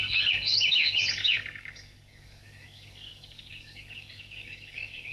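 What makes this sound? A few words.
bird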